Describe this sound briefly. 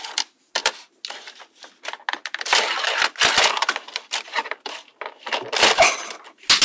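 Rapid clicking and clattering as a marble and wooden flippers strike the walls and posts of a board built from small steel magnetic balls. A few single clicks come first.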